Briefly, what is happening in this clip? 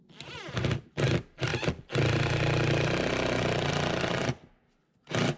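Cordless drill/driver driving roofing screws through the metal base of a rubber chimney flashing boot into a steel roof panel.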